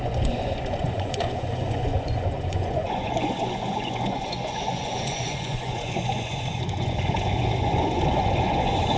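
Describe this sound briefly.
Muffled underwater noise picked up through an action camera's waterproof housing: a steady hiss of water with no voices.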